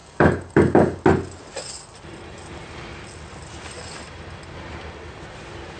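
Four sharp knocks on a door in quick succession, with a fainter knock just after, then a low steady room hum.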